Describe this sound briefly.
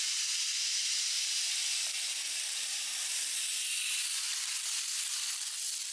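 N-scale model train running on TOMIX plastic track.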